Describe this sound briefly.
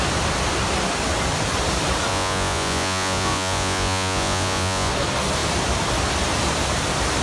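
Pykara Falls waterfall rushing, a steady, unbroken noise of falling water.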